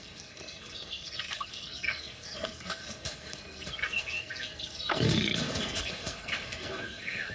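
Small birds chirp in the background, and about five seconds in one sudden, loud, short call from a large animal breaks through.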